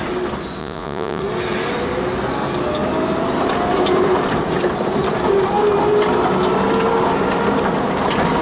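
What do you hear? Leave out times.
Off-road 4x4's engine and tyre noise while driving along a tarmac lane.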